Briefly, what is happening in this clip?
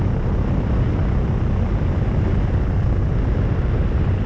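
Paramotor engine and propeller running steadily at constant power, a loud low drone with no change in pitch.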